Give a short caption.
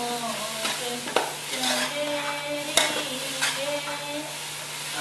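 Shredded cabbage and capsicum sizzling in an aluminium pot on high heat while a steel spoon stirs and scrapes through them, with several sharp clinks of the spoon on the pot. Over it a woman sings a naat unaccompanied, in long held notes.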